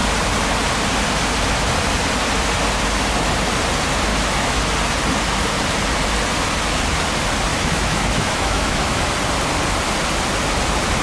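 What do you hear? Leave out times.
Rain falling steadily in a thunderstorm, a continuous hiss.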